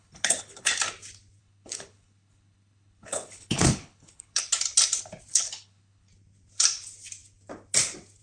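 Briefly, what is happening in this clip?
Socket ratchet clicking in short bursts.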